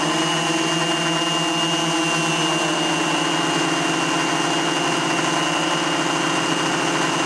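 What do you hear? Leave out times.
Piston engines of a large radio-controlled Lockheed Super Constellation model running at idle together, several engine tones at once, with their pitch shifting a few times.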